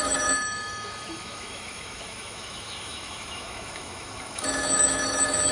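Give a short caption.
Wall-mounted payphone ringing.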